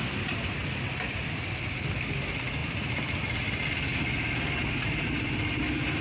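Motorbike engines idling and passing in street traffic close by, a steady low rumble that grows a little louder near the end. A few light clicks of a metal spatula on the wok.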